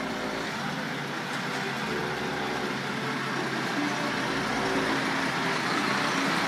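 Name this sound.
truck engine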